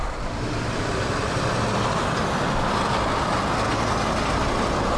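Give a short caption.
Articulated lorries passing on the road: Renault T-series trucks' engine and tyre noise.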